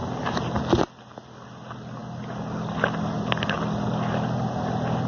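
Handling noise on a handheld recording over a steady low hum: a few sharp knocks, two loud ones about half a second in, after which the sound briefly drops out and slowly comes back.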